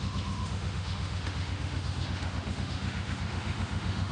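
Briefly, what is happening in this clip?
Diesel tractor engine running with an even, regular firing beat, drawing closer and getting steadily louder.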